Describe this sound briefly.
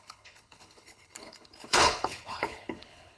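Knocking and clattering of timber and hand tools as an old piece of wood is worked loose from the framing.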